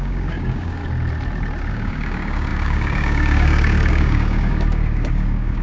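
A small car driving slowly past close by on a dirt street, its engine and tyres growing louder to a peak about three and a half seconds in and then fading.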